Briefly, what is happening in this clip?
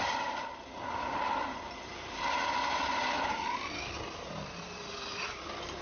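Metal-spinning lathe running while a long hand-held spinning tool is pressed against the spinning sheet-metal blank to form a bowl: the tool rubs and scrapes on the turning metal in repeated passes, giving short ringing tones, with clicks and rattles from the tool and rest.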